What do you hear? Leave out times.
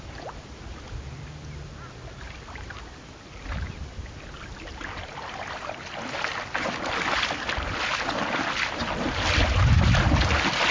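Sloshing of legs in chest waders pushing through shallow floodwater, getting steadily louder as the wader comes closer. It changes abruptly to fish splashing and thrashing in the shallows.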